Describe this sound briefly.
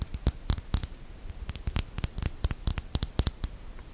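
Brush bristles rubbed quickly over the microphone: dense, rapid scratchy brushing.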